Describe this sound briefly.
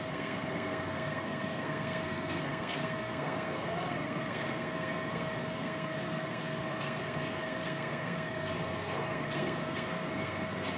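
A machine running steadily, with a constant hum and several fixed whining tones, and a few faint clicks or taps scattered through it.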